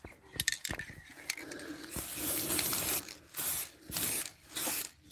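A few clicks and rattles, then an aerosol spray-paint can hissing: one longer spray of about a second, followed by four short bursts at an even pace.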